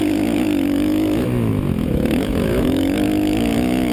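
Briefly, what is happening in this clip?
Motocross dirt bike engine revving up and down over and over as the rider works the throttle around the track, with brief drops where the throttle is chopped or a gear is changed.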